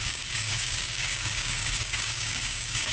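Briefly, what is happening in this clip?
Onion, carrot and wood ear mushroom sizzling as they are lightly stir-fried in a pan, with the short clicks of stirring.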